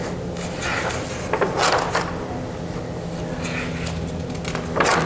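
Pages of a spiral-bound booklet being turned on a wooden table: a few short paper rustles and flaps, the loudest about one and a half seconds in and another near the end, over a faint steady hum.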